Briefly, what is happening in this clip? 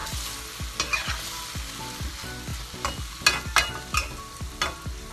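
Luffa chunks sizzling in a wok with a little water while a metal spatula stirs them. The spatula scrapes and clinks against the pan several times over a steady frying hiss.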